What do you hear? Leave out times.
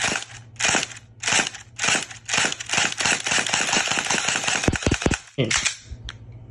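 Airsoft blowback pistol firing.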